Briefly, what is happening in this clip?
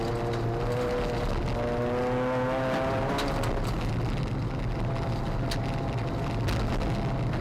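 Ford Fiesta ST150 rally car's four-cylinder engine heard from inside the cabin at full effort.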